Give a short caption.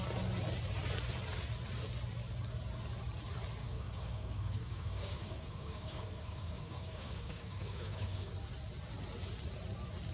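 A steady, high-pitched drone of forest insects.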